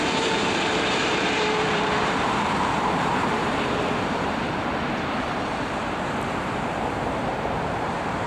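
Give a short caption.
Boeing 777-300 airliner's twin jet engines on final approach, passing low overhead: a loud steady rush with whining tones that are strongest as it goes over, and a lower tone that drops in pitch as it passes.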